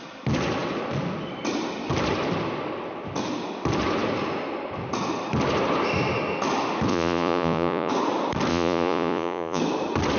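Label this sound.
racquetball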